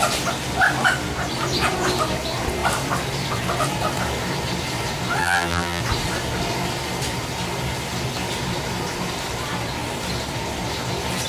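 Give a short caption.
Domestic chickens calling as a child grabs and carries a hen.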